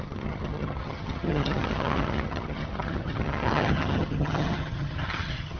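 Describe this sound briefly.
Wind buffeting the microphone in uneven surges during a downhill run on a ski slope, mixed with the scrape of sliding over packed snow.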